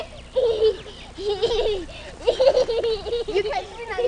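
A small child laughing in several short bursts.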